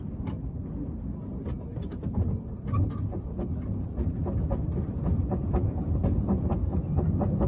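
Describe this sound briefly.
Kerr Stuart Wren 0-4-0 saddle-tank steam locomotive.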